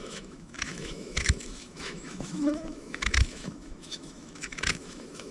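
Knife cutting through and trimming a mushroom's stem: several short, soft crunches and scrapes at irregular intervals.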